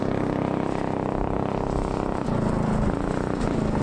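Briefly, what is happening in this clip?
Small four-stroke go-kart engine revving hard as the kart drives on dirt, its pitch falling and climbing back again a couple of times as the throttle is lifted and reapplied.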